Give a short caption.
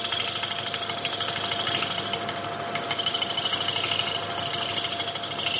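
Milling machine end mill cutting a helical flute into a clear plastic rod turning in a dividing head.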